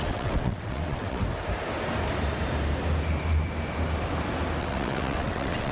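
Loaded airport luggage trolley rolling across the terminal floor: a steady low rumble of its wheels.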